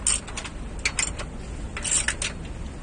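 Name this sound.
wrench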